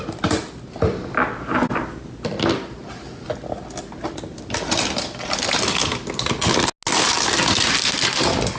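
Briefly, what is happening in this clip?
Hands opening a Chronicles football card hanger box.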